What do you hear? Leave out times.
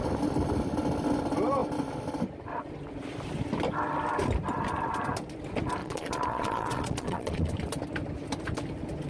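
Fishing boat's engine running steadily.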